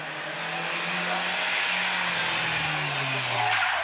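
Rally car engine running hard as the car approaches and passes close by; the engine note falls in pitch near the end as it goes past.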